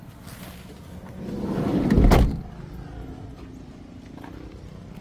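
A rumble that builds for about a second and ends in one loud thump about two seconds in, over a steady low background hum.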